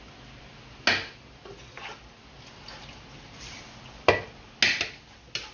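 A spoon knocking against a metal cooking pot while chicken masala is spooned over layered rice: about five short, sharp knocks, the loudest about four seconds in.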